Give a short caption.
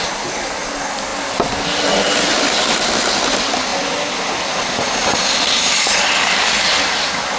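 Hornby OO gauge model trains, a Class 390 Pendolino and a Class 43 HST running on DC, whirring and rattling along the track. The sound swells loud several times as a train passes close by, with a few sharp clicks over the rail joints and points.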